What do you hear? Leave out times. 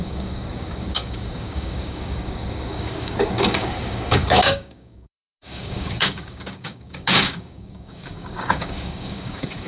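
Scattered clicks and knocks and a scraping, rustling stretch from hands working inside an opened, powered-up slot machine cabinet, over a steady low hum.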